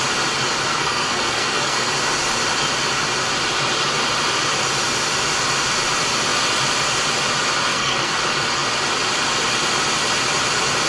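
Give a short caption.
Steady in-flight cockpit noise of a MiG-29 fighter: its twin Klimov RD-33 turbofans and the rushing airflow make a loud, even hiss with a few faint steady tones inside.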